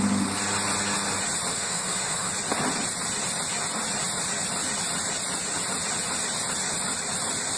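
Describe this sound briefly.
Production-line machinery running with a steady mechanical hum over a wide hiss.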